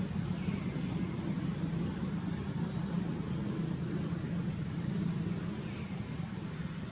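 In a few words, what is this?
vehicle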